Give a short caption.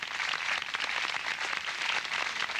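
A large crowd applauding: a long, steady round of clapping from many hands.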